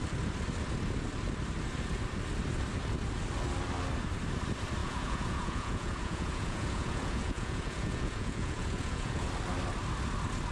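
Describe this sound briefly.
Go-kart engine running on track, picked up by an onboard camera under heavy wind and road noise.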